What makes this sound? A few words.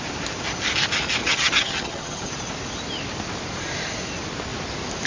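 knife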